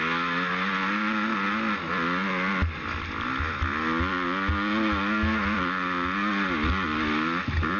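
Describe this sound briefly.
Motocross bike engine heard on board, revving up and falling back again and again as it is ridden around the track, with wind noise on the microphone and frequent low thuds throughout.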